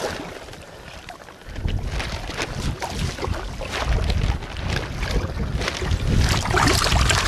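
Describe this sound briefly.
Shallow seawater sloshing and splashing around hands and waders, with wind buffeting the microphone.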